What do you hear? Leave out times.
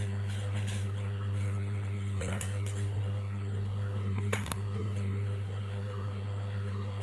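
Scattered sharp plastic clicks and knocks of a kitten batting balls around a plastic ball-track tower toy.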